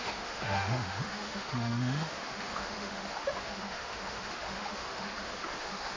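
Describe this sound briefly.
Steady rushing water noise, even and unbroken.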